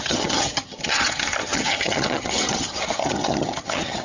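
Cardboard shipping box being pulled open, its glued flap tearing away from stringy glue with a dense, irregular run of crackles and rustles.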